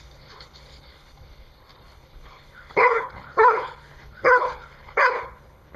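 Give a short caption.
A Labrador barking in play during a tug-toy game.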